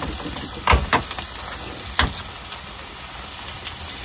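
A few sharp clicks from a plastic bottle cap being worked open, about a second in and again a little past two seconds, over the faint sizzle of cauliflower rice frying in a pan.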